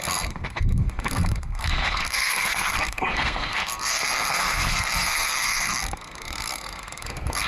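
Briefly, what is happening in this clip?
Spinning reel being cranked steadily, its gears whirring as a hooked fish is reeled in, with gusts of wind thumping on the microphone.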